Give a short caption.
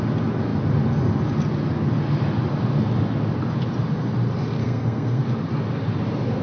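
Steady road noise heard from inside a moving car's cabin.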